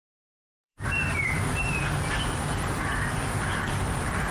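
Outdoor ambience: a few short, high bird chirps over a steady low rumble, starting suddenly about a second in after silence.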